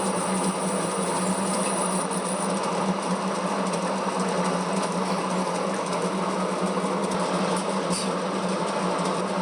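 Metal lathe running steadily while a single-point tool cuts A-section V-grooves into a spinning multi-groove belt pulley: a constant machine hum with the hiss of the cut over it.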